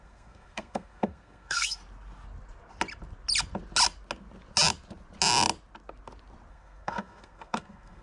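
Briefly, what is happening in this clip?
A screwdriver is turning bolts into a plastic transducer mount in a kayak's hull well.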